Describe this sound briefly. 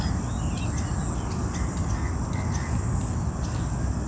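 Outdoor ambience.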